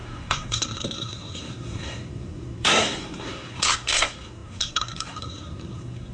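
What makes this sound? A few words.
shotgun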